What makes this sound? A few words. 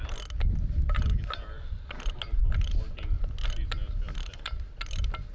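threaded fitting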